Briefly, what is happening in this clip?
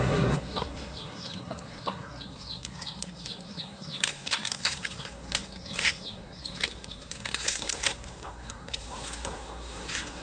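Scattered knocks and taps on cement and a plastic mould, with chickens clucking.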